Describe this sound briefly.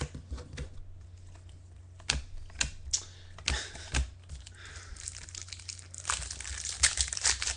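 Foil trading-card packs crinkling and tearing as they are opened, with cards clicking and tapping as they are handled. A steady low hum runs underneath.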